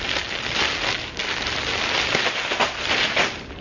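A white plastic poly mailer bag being opened and handled: loud, continuous crinkling and rustling of plastic, dense with sharp crackles.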